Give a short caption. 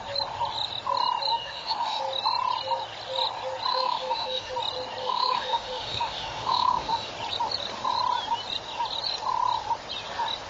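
Evening chorus of frogs and insects.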